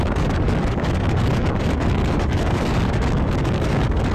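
Loud wind buffeting the microphone as it is held out of a moving train, with the train's low running rumble underneath.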